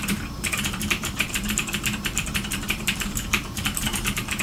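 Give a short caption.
Fast typing on a computer keyboard, in runs of rapid key clicks broken by short pauses, over a steady low hum.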